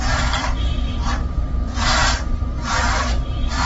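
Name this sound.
dog brushing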